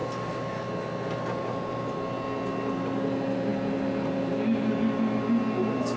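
Steady background hum and hiss. A low held tone joins about two seconds in, and a few soft wavering pulses come near the end.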